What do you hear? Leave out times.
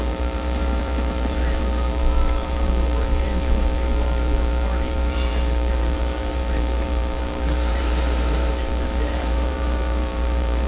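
Steady electrical hum: a strong low drone with a stack of fainter steady tones above it, holding level throughout.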